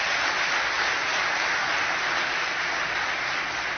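Large audience applauding steadily, beginning to die down near the end.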